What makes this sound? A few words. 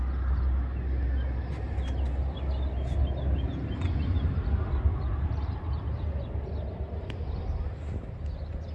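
car engine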